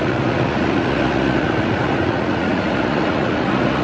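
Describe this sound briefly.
Steady machine running noise: a constant low hum with a faint high whine over a noisy hiss, unchanging throughout.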